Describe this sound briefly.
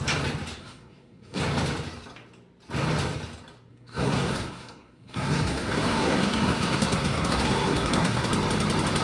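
Small two-stroke motorized-bicycle kit engine being started: four short bursts as it is turned over and briefly fires.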